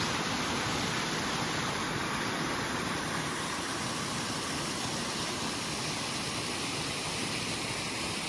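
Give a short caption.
Small waterfall cascading over rocks.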